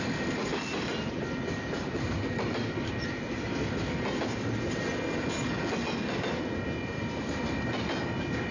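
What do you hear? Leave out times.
Loaded double-stack intermodal container cars rolling past at speed: a steady rumble of steel wheels on rail with clacking over rail joints and a thin, steady high whine above it.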